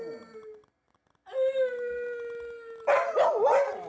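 Siberian husky howling: one howl trails off with falling pitch, then after a short pause a long howl held on one note breaks into wavering, up-and-down woos near the end.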